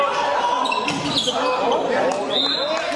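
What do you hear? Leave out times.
A handball bouncing and being handled on a sports-hall floor, with brief high shoe squeaks and players' and spectators' shouts and voices echoing in the hall.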